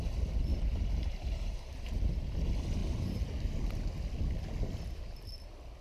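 Wind buffeting the microphone: a loud low rumble that swells and eases in gusts.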